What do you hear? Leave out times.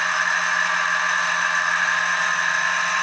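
3 kW brushless motor driving a Servovision e-CVT3K electric belt CVT on a test bench, speeding up.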